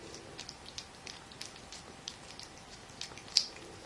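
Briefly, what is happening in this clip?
Cat licking Churu lick-paste from a squeeze tube: quick, irregular wet tongue clicks and smacks.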